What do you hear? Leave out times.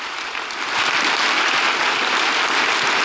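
Audience applauding.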